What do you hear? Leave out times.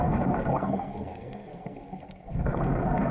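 Scuba diver breathing through a regulator underwater.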